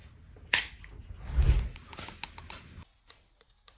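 Clear plastic water-jelly container being handled and opened: a low thump, then a quick run of sharp plastic clicks. Fainter clicks follow near the end as a plastic spoon touches the jelly on its plate.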